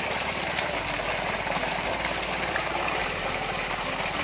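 Small petrol engine of an Alkon portable water pump running steadily at throttle while it pumps, mixed with water gushing out of the PVC discharge pipe.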